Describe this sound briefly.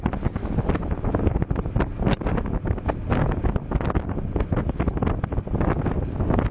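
Heavy wind buffeting the microphone in the open cabin of a convertible on the move, steady throughout, with the car's twin-turbo 363 V8 and road noise running underneath.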